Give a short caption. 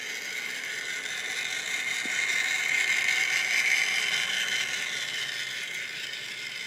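Vintage Kleinbahn 80028 HO-scale steam locomotive running: its gear-driven motor makes a steady, noisy mechanical whir and gear rattle.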